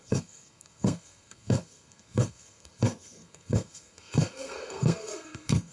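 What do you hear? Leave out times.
Punch needle stitching.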